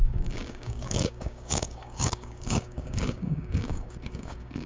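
Crunchy food bitten and chewed right at a microphone, mukbang-style, with crisp crunches about twice a second that are loudest in the middle seconds.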